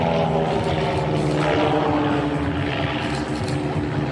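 A pair of propeller-driven aerobatic planes' piston engines droning overhead in formation flight. The engine pitch eases slowly downward.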